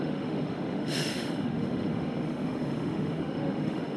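Steady low road and engine noise inside a moving car's cabin, with a short hiss about a second in.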